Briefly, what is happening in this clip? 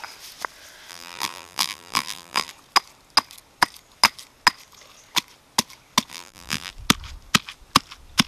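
A pestle pounding chilies and garlic in a stone mortar.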